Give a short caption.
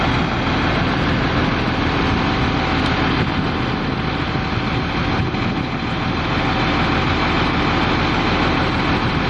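Cummins 8.3 L six-cylinder diesel of a Kenworth T300 rollback running steadily with the PTO driving the Jerr Dan bed's hydraulics while the tilted bed is lowered level and drawn forward, with a steady whine over the engine.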